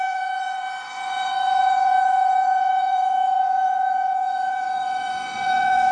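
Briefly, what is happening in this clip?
Federal Signal 2001-130 rotating electromechanical warning siren starting up for the steady Alert signal.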